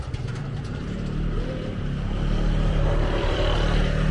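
A motor vehicle's engine running close by, a steady low hum that grows louder from about a second in.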